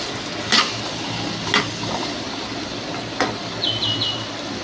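A metal spoon knocking against a kadai three times, about a second apart, while stirring vegetables frying in oil. Three quick high chirps follow near the end.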